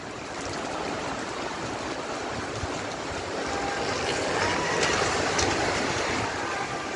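Storm wind and heavy rain: a steady rushing noise that builds in strength about halfway through.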